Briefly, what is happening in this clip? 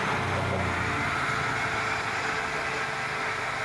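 Armoured military vehicles' engines running, a steady engine noise heard through the playback of the reacted video.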